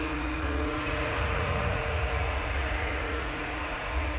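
Electric hand blender running steadily in a steel bowl, churning butter.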